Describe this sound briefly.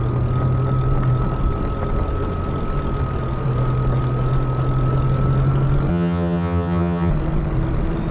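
Electric bike motor humming at a steady pitch under way.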